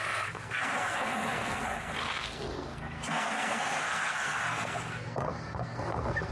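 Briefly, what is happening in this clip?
Garden hose spray nozzle rinsing out a plastic fermenting bucket.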